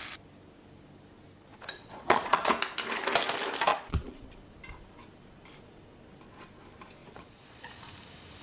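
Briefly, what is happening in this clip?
Food frying in a nonstick frying pan.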